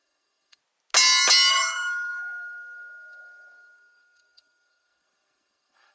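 Two quick 9 mm shots from a Taurus G2C pistol, about a third of a second apart, about half a second in. A metallic ringing follows and fades away over about three seconds.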